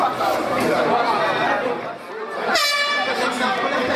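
Spectators shouting and talking around an MMA cage, then, almost three seconds in, a short, bright air-horn blast lasting about half a second.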